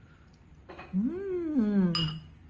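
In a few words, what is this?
cutlery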